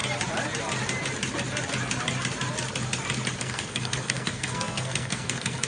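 Working model stationary engines running together, with a fast, even clicking that keeps up throughout, over a steady low hum.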